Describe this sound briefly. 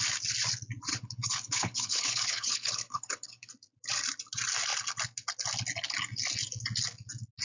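Thin rice paper rustling and crinkling in irregular stop-start bursts as it is unfolded and smoothed flat by hand.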